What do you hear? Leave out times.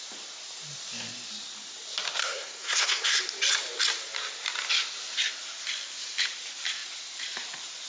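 Scattered clicks and light knocks as the metal extension rod sections and plastic parts of an electric spin scrubber are handled and pushed together during assembly.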